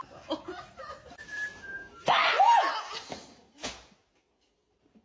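A censor bleep, one steady beep tone, cuts off just after the start. About two seconds in comes a loud burst of noise with a brief rising-and-falling cry, then a sharp click, then a second of silence.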